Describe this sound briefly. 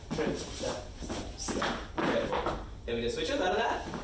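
Swing dance footwork.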